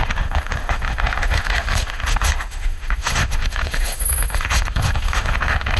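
Body-mounted GoPro on a trotting small dog, a Schnoodle: dense knocking and rustling from its harness, leash clip and tags jostling with each quick step, and heavy thumps of the camera against its back.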